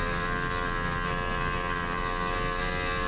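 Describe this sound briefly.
Electric microneedling pen running steadily as its needle cartridge is worked over the skin: a constant motor hum with many overtones.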